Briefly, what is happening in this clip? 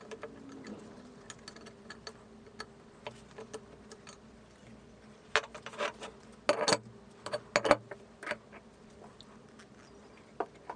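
Metal clicks, scrapes and clinks of hand work on a cast-iron drill press vise: a screwdriver turning the screws that hold the jaw plates, and the heavy vise parts being handled on a wooden bench.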